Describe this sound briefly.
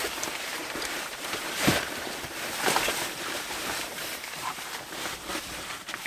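A heavy backpack and gear bag being set against a car's rear seat: fabric and straps rustling, with a few knocks.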